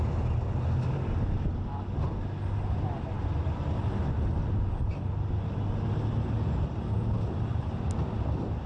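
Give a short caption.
Vehicle engine and road noise from driving slowly through street traffic, a steady low drone.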